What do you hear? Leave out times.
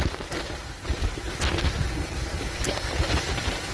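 Bicycle rolling along a bumpy dirt forest track, with wind buffeting the microphone and a low tyre rumble. A few sharp clicks stand out.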